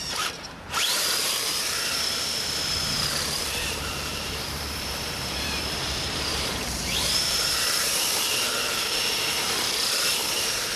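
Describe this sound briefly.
Radio-controlled drift car driving on concrete.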